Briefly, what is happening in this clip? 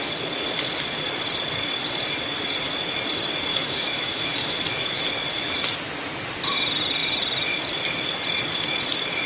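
Night insects, crickets, trilling steadily at a high pitch.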